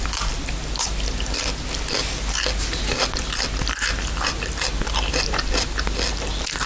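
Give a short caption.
Close-miked biting and chewing of crispy chicken hawawshi bread and raw cucumber.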